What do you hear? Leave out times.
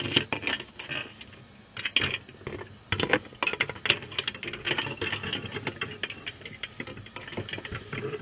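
Irregular underwater clicking and rattling, crabs' claws and legs knocking and scraping against the wire mesh of a crab trap, with denser flurries now and then.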